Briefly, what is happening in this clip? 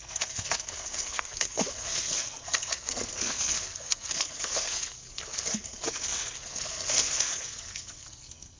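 A dog splashing and wading in a garden pond, the water sloshing and splashing in irregular bursts.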